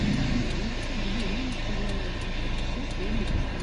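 Steady low rumble of a car idling, heard from inside the cabin, with quiet talk over it.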